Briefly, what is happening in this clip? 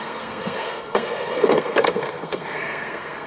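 A few sharp clicks and knocks of handling over a quiet background.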